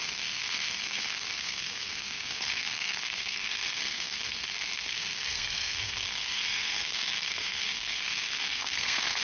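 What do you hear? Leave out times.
Sausages sizzling in a ridged cast-iron grill pan: a steady, high frying hiss with a few faint pops.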